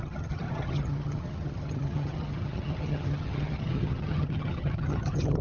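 Low, steady rumble on the trail camera's microphone, with a sharp knock near the start and another near the end.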